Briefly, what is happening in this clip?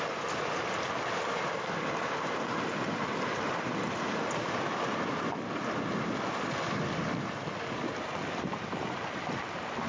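Wind buffeting the microphone over the low running noise of a Scania G410 prime mover and its curtainsider trailer driving past and pulling away.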